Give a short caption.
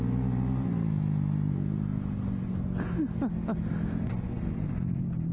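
Honda Grom's 125 cc single-cylinder four-stroke engine running at steady throttle.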